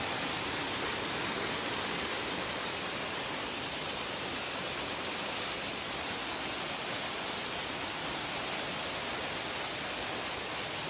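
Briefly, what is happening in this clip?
Small waterfall pouring over rocks into a shallow pool.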